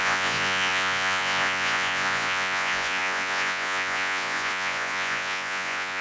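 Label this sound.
crowd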